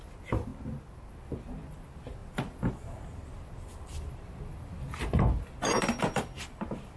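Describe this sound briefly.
Tyre levers knocking and clattering against the cast alloy rear wheel rim of a Yamaha TDM 850 as a motorcycle tyre is levered off and a new one fitted by hand.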